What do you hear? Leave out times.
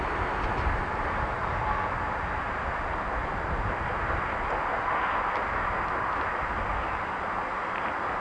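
Soo Line 2719, a 4-6-2 Pacific steam locomotive, working with its train in the distance: a steady rushing noise with a low rumble underneath and no distinct beat.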